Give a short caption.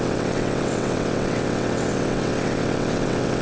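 A steady hum with many even overtones and a thin high whine throughout.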